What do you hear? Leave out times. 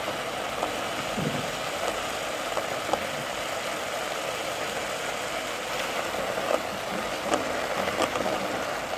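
Soft rustling of leafy greens handled by hand.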